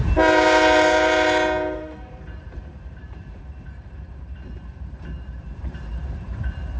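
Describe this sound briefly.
Diesel freight locomotives (GE ET44ACs) passing with a heavy rumble.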